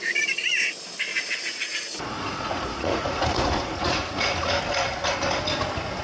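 Battery-powered Plarail toy trains running on plastic track: a thin whirring hiss at first, then, about one and a half seconds in, a closer and fuller motor whir with many sharp plastic clicks and clacks as a train crosses the tilting see-saw bridge.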